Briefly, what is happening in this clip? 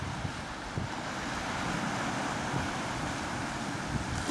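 Small waves breaking and washing up a sandy beach, a steady rushing that swells and eases, with wind buffeting the microphone in occasional low thumps.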